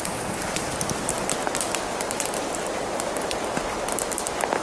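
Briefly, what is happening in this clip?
Wood campfire crackling: irregular sharp pops and snaps over a steady hiss.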